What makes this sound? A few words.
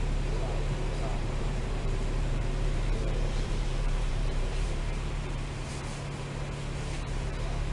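bus engine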